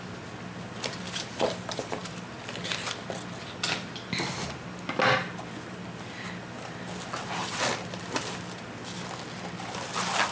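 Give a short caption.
Burlap ribbon and a pipe cleaner being handled and twisted into a bow.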